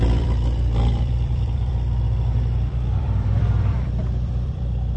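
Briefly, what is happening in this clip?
Diesel engine of heavy earthmoving machinery running steadily, with occasional metallic clanks.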